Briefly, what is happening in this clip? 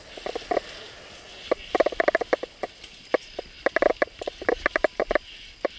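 Mountain bike rattling and clicking in irregular bursts as it rolls over a rough dirt trail, over a steady chorus of insects.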